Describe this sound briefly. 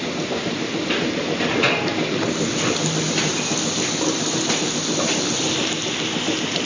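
Samosas deep-frying in hot oil in a pan.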